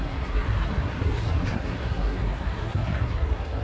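A BMW i8 sports car rolling slowly close by with a low, steady rumble, and people talking faintly in the background.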